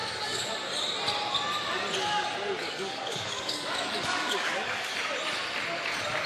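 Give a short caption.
Basketball game in a large gym: the ball bouncing on the hardwood court and sneakers giving short high squeaks a few times, over a steady hubbub of spectators and players talking that echoes in the hall.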